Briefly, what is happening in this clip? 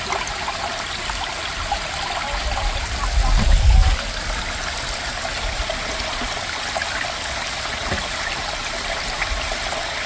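A shallow creek, normally dry and now running after weeks of heavy rain, trickling and rushing softly over rocks in its bed.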